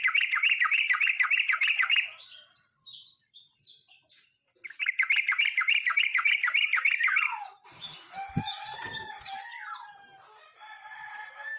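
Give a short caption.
Yellow-vented bulbul (terucukan) calling loudly. Two bursts of rapid chattering trill are broken by softer scattered notes.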